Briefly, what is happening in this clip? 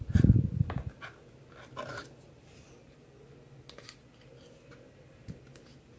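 Cardboard pieces being handled and pressed together on a desk: scattered rustles and clicks.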